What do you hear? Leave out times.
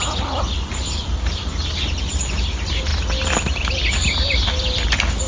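Several songbirds calling and singing in the countryside: repeated high chirps, short rapid trills and buzzy notes.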